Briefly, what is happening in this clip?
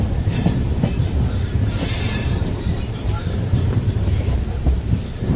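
Malwa Express passenger train running into the station, heard from inside a coach at an open window: a steady low rumble of wheels on the rails, with clicks over the rail joints.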